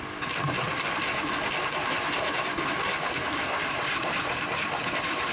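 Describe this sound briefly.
Popcorn kernels sizzling and crackling in hot oil and chocolate syrup in a nonstick pot, before any kernels have started to pop.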